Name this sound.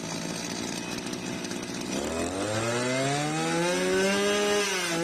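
brush cutter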